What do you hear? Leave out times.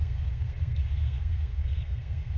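Wind buffeting an action camera's microphone in flight: a loud, steady low rumble.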